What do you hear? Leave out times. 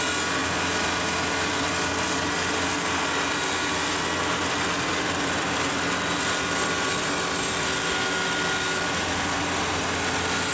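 Large diesel engine running steadily at a constant speed, with a thin steady whine over it and no change in pace.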